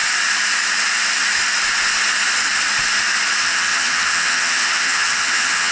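Instant Pot Pro releasing its pressure: steam rushing out of the quick-release valve through the perforated diffuser cover, a steady hiss. The diffuser keeps the steam from shooting straight up and makes the release much quieter.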